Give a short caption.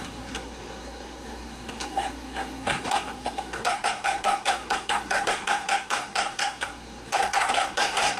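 Kitchenware clattering at a stand mixer: scattered clicks and knocks as the slicer/shredder attachment is handled.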